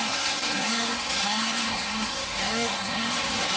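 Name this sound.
engine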